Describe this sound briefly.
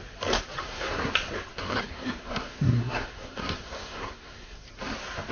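Breadsticks being bitten and chewed close to the microphone: faint, irregular crunches.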